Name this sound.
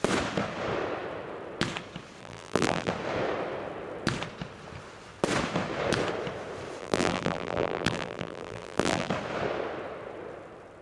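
firework battery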